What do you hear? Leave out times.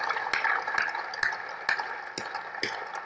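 Audience applause fading away.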